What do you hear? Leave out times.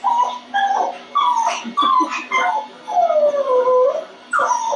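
Dog whining and whimpering.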